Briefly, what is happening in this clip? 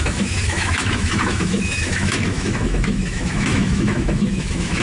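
SKP-1N rotary coffee capsule filling and sealing machine running.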